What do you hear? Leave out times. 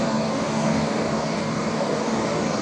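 Hitachi EX1200 excavator's Cummins QSK23 diesel engine running at a steady speed during its running test after a radiator replacement. It makes a constant drone with a strong steady hum.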